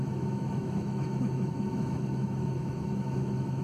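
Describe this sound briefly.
Steady cabin noise inside a Boeing 757-200 taxiing on idling engines: a deep even hum with a thin steady whine above it.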